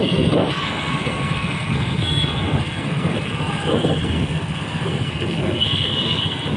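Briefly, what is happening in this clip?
Steady road and engine noise from riding on an open two-wheeler in traffic, with wind rushing over the microphone.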